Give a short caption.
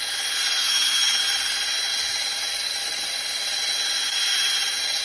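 Drill running steadily with a high whine, spinning a medium foam polishing pad with compound over the painted surface of a 3D-printed helmet.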